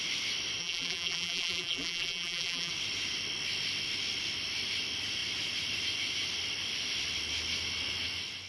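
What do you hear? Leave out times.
A steady chorus of night insects in the woods: a continuous, rhythmic, high-pitched rasping that sounds like a shaker being shaken back and forth.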